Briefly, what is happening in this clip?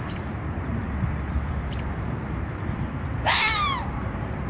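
Red fox barking.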